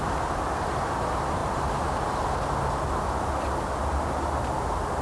Bluebell Road, Swaythling, Southampton, UK - 012 Silence, almost